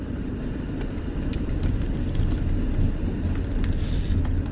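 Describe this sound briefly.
Car driving slowly on a snow-covered road, heard from inside the cabin.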